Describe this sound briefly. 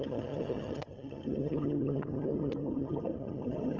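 Underwater ambience as picked up by a diving camera.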